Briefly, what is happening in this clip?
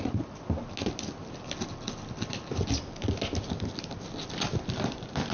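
Pocket knife slitting the packing tape on a cardboard box: faint, irregular scratches, light taps and tape tearing against the cardboard.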